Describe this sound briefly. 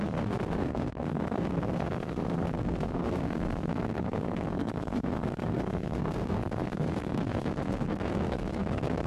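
Inside an open-top MGF at speed on track, its Rover K-series four-cylinder engine holds steady revs under heavy wind rush.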